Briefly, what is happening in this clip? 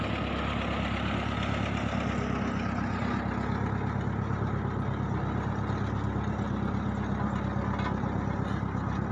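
Heavy machine engine idling steadily, a constant low engine note that does not rev.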